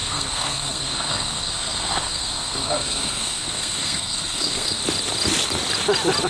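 Crickets trilling steadily, one continuous high note. About halfway in, a second insect joins with a regular pulsing chirp, roughly four pulses a second.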